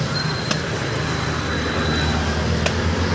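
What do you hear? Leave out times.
Three sharp chops of a large knife striking palmyra palm fruit (tadgola, ice apple) to hack it open, under a steady low engine hum.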